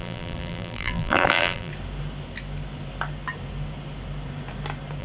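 Handling noise from a disassembled GoPro Hero 7 Black: a couple of small clicks, then one short, louder clatter about a second in, followed by a few faint single clicks as the housing and internal board are pulled apart.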